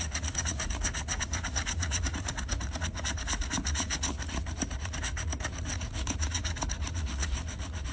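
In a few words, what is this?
scratch-off ticket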